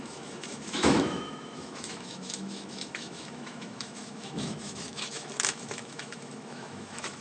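Kitchen knife cutting through raw albacore tuna on a cardboard-covered board as the stomach-cavity section is sliced away from the main body of meat: faint rubbing and scraping strokes with scattered small clicks, and a louder stroke about half a second in.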